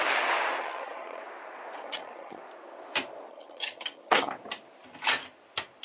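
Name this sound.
rifle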